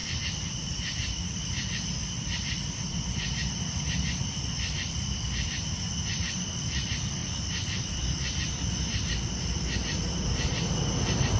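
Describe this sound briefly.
Crickets chirping in a steady, evenly pulsed chorus.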